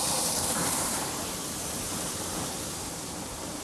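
Bratwurst and cheddar-filled tortilla wraps sizzling on a hot gas grill: a steady hiss.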